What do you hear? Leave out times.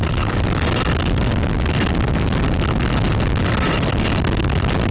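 CH-53E Super Stallion heavy-lift helicopter's turbines and rotor running in a hover while lifting an external sling load, heard from inside the cabin: a loud, steady rumble with a faint whine over it.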